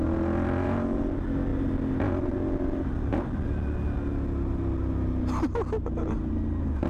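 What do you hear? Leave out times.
CFMoto 450NK parallel-twin engine running loud through a short SC Project-style slip-on exhaust while the bike is ridden.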